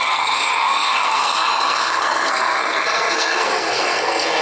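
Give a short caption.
HO-scale Southern Pacific cab-forward model steam locomotive and its freight cars running past on the track: a steady mechanical whirring and clatter of the drive and wheels on the rails.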